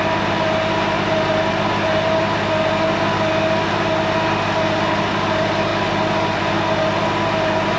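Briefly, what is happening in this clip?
Semi truck running steadily while its trailer unloads loose bulk material out the back, a steady whine riding over a low engine hum.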